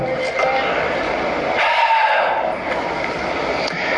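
Television audio picked up in the room: a steady hiss-like haze with a faint, muffled voice in it.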